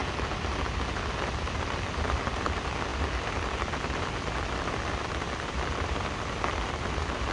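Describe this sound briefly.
Steady rain falling under trees.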